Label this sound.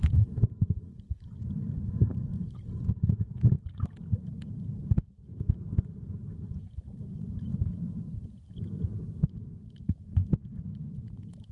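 water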